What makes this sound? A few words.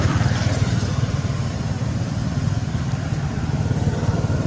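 vehicle engine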